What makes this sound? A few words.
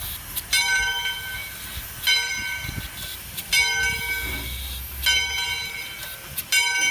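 steam locomotive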